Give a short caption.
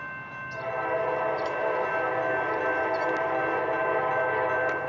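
Air horn of an approaching EMD SD70ACU diesel locomotive sounding in a long, long, short, long sequence, the standard grade-crossing signal. Under it the locomotive's engine and the train rumble, growing louder as it nears.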